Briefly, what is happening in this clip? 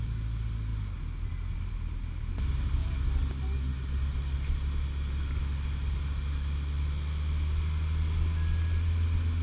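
Suzuki GSF1250S Bandit's inline-four engine running at low town speed, its low note stepping up and down several times with throttle and gear changes.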